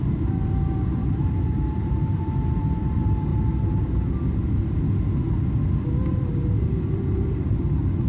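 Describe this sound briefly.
Steady loud rumble of a Boeing 777-200ER's jet engines and airflow, heard inside the passenger cabin, with faint tones above it that shift in pitch now and then.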